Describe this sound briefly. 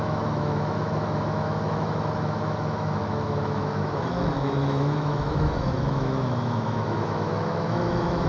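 Holy Stone HS300 quadcopter's motors and propellers buzzing steadily in flight, recorded from a camera on the drone itself.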